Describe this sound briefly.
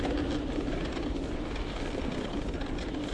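Hardtail mountain bike rolling along a dirt trail: a continuous rumble and rattle, with a steady hum and scattered clicks.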